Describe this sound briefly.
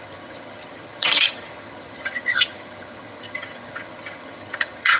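Small plastic kit parts and a hobby knife being handled on a workbench: mostly quiet.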